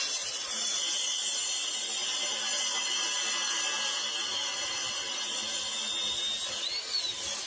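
Compound mitre saw running at speed, its blade cutting down through a laminated wooden block with a steady, high-pitched whine and rasp.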